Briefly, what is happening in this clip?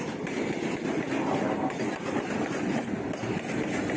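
Freight train wagons rolling past, their steel wheels running on the rails with a steady, fairly loud noise and many small irregular knocks.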